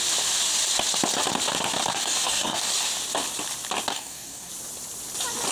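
Ripe apricots dropping from a shaken tree onto a tarp spread beneath it, making many quick, irregular thuds over a rustle of leaves. The fall dies away after about four seconds.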